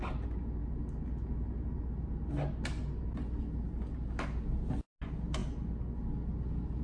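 Scattered light clicks and taps of an Allen key and screws against the Ender 3 Pro's metal control-panel bracket as it is screwed back onto the printer frame, over a low steady hum. The sound drops out for a moment about five seconds in.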